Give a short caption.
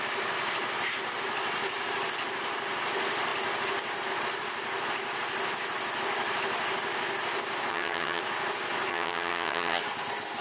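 Quincy QR-325 belt-driven air compressor running steadily under full load as it pumps up toward cut-out pressure, its cast-iron 1725 RPM GE motor drawing about 24 amps, slightly above its 23-amp rating.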